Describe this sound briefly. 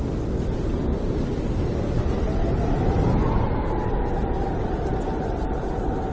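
Snowstorm wind blowing in a steady low rush.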